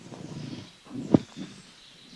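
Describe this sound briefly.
Small birds chirping and twittering over a soft outdoor hiss.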